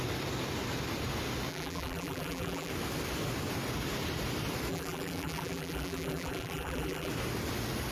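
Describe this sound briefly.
Muddy flash-flood torrent rushing down a boulder-strewn mountain riverbed: a loud, steady rush of fast water, deepest in the low end, without a break.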